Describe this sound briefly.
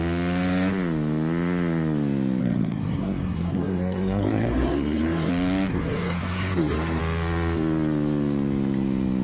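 Honda CRF250R single-cylinder four-stroke motorcycle engine at racing throttle, heard from on board. Its note climbs under acceleration, drops sharply at each gear change and falls away when braking into the corners, over and over, with wind rush over the microphone.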